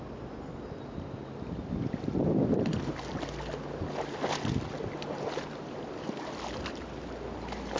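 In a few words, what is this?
river water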